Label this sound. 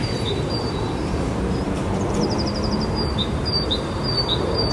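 bird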